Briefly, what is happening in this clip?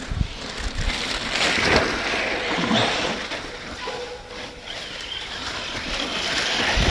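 Brushless 4WD RC truggy (Losi Tenacity T on a 2S LiPo) driving across grass.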